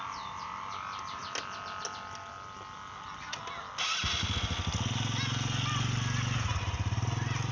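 Sawangan kite hummers (bamboo resonators on flying kites) droning in the wind. A steady higher whine comes first. About three and a half seconds in, a much louder, low buzzing drone sets in suddenly and wavers in strength.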